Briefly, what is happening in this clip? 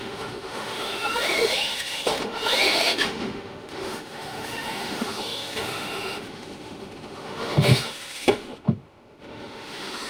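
Radio-controlled monster truck driving hard on dirt: its motor whines up and down as it accelerates and slows, and its tyres scrabble through loose dirt. There are a few sharp knocks.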